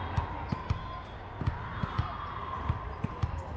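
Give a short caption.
A volleyball bouncing on a hardwood gym floor, several short thuds, as a server dribbles it before serving, over the echoing chatter of a large gym hall.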